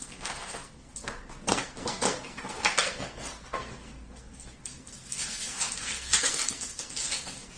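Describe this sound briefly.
Upper Deck Trilogy hockey card box and its foil card pack being opened by hand.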